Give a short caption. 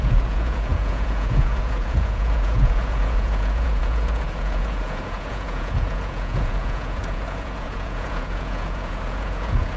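Heavy rain drumming on a car's roof and windscreen, heard from inside the cabin, over the low steady rumble of the car driving slowly through floodwater, with scattered dull knocks.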